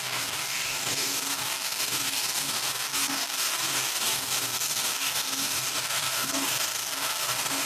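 Chopped vegetables sizzling as they fry in hot oil in a metal kadai, stirred with a metal spatula, with two sharp knocks of the spatula against the pan. The sound cuts off suddenly near the end.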